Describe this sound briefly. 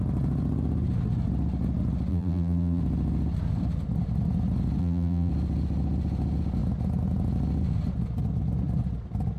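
Motorcycle engine running steadily, its pitch wavering slightly.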